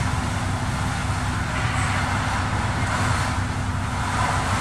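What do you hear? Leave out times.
Heavy diesel machinery running at a scrap yard: a truck engine idling steadily under the loader's and excavator's working noise, with several louder rushes.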